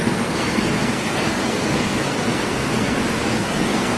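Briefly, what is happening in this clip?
Steady, even rush of running water, unbroken and level throughout.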